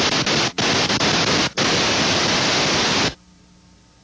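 Loud static hiss on the old videotape's sound track, breaking off for an instant a few times, then cutting off suddenly a little over three seconds in, leaving a faint hum.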